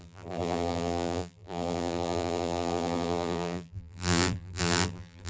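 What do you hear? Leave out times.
Cordless drill-driver driving screws up through a cockpit locker's flange.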